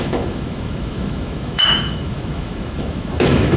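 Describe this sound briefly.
A few handling sounds of glassware and objects being set down.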